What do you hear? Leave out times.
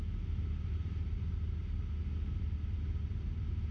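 Cessna 150's four-cylinder Continental O-200 engine and propeller droning steadily in cruise, with airflow noise, heard from outside at the wing.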